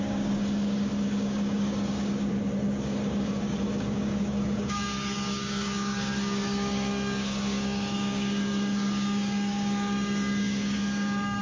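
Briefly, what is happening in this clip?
Woodmaster 725 planer with a helical cutterhead running, with a steady hum throughout.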